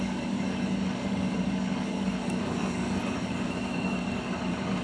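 Grizzly G9729 mini lathe running fast under power, with a steady hum from its motor and gear train as the leadscrew feeds the carriage toward the chuck on a threading pass.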